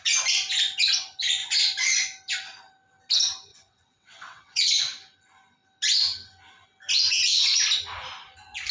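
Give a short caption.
Caged lovebirds chattering: rapid runs of shrill chirps and squawks, almost unbroken, with short pauses.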